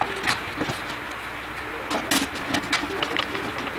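Light clicks and taps of a gloved hand handling parts inside an open computer case, with one sharper, louder click about halfway through. A low wavering tone runs faintly underneath.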